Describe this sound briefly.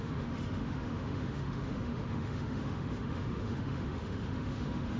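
A 1 m asphalt cold milling machine working: its diesel engine runs under load and the cutting drum grinds off the road surface. The result is a loud, unbroken grinding and clattering noise.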